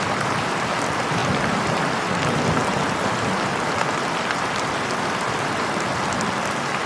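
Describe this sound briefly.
Steady rain falling on a lake's surface, an even hiss with scattered faint drop ticks.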